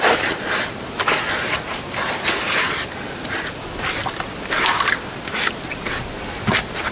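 Irregular crunching and scraping of grit, stones and debris being handled on the bottom of a drained pond, with a few louder scrapes about four and a half and six and a half seconds in.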